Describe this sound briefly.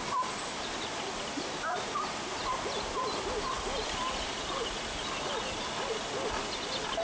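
Hare-hunting hounds giving tongue in short, spaced yelps in bursts, as they work the scent trail a hare has left. A bird trills briefly in a pause between bursts.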